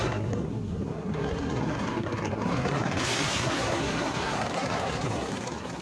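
Heavy wind buffeting the microphone of a phone held out of a moving passenger train, over the low rumble of the train running. The noise fades down near the end.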